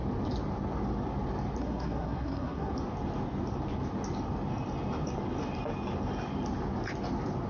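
Wet eating sounds of cassava fufu and slimy okra soup being scooped by hand and eaten, over a steady low hum. A few sharp wet clicks come in the second half, the loudest near the end.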